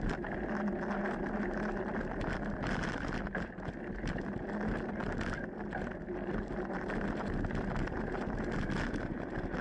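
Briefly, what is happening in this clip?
Mountain bike riding on a dirt singletrack, heard from a camera mounted on the bike or rider: a loud, steady rush of tyre and trail noise with many sharp clicks and rattles over bumps.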